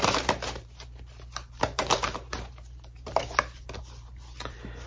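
Tarot cards being shuffled and handled: irregular soft flicks and slaps of card stock, in clusters with short pauses between.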